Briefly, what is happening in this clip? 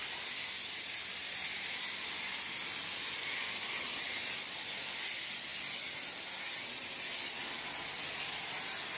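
Self-service car wash foam lance spraying active foam onto a car: a steady, unbroken hiss.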